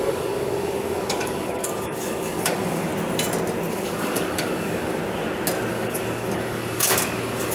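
Steel band saw blade being handled and fitted onto the sawmill's band wheels: scattered light metallic clicks and one sharp clank about seven seconds in, over a steady workshop hum.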